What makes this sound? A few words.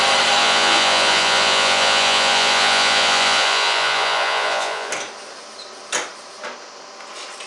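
mower engine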